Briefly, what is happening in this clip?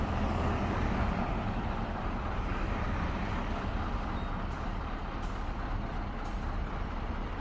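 Scania lorry's diesel engine running as the articulated truck creeps forward and pulls out onto the road.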